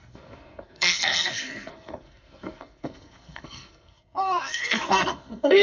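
A baby laughing hard in several bursts: a breathy burst about a second in, then high-pitched squealing laughs near the end.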